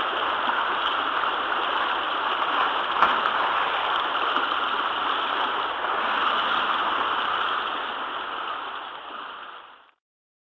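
Steady splashing and rushing water echoing in an indoor pool hall as kayaks and paddles churn the water, with one sharp click about three seconds in. It fades out near the end.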